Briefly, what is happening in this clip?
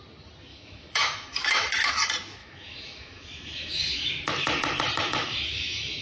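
A spoon clinking and scraping against a plastic food container as yogurt is spooned onto the beans, in short groups of sharp clicks.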